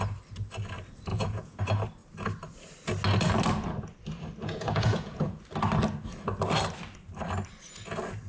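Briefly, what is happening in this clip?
Hand tools working on steel tractor-wheel hardware.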